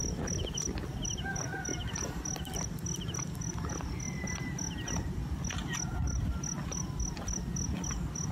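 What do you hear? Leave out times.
Crickets chirping steadily over rice paddies.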